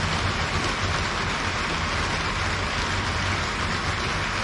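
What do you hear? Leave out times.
HO-scale model trains running on the layout's track: a steady rolling hiss with a low rumble of wheels and motors underneath.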